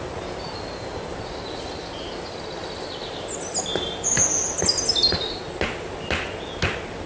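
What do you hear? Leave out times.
A tent peg being knocked into the ground.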